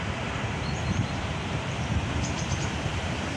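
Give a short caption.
Small birds chirping in short high-pitched series several times, over a steady outdoor background noise.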